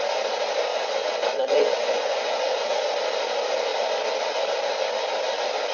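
Spirit box radio scanner hissing out steady static, with a brief break about one and a half seconds in.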